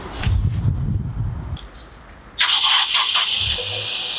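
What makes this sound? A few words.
car engine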